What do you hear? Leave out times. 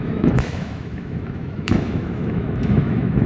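Fireworks display.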